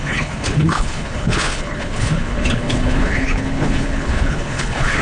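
Outdoor beach ambience with a steady low rumble, and a couple of knocks about a half and one and a half seconds in as a man climbs into a beached boat.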